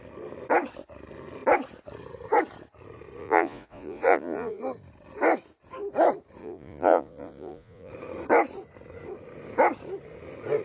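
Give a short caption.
Tibetan Mastiff barking angrily in a long series of deep barks, many coming two or three in quick succession.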